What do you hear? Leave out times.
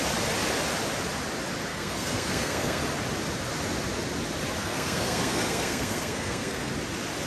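Sea waves breaking and washing up a beach.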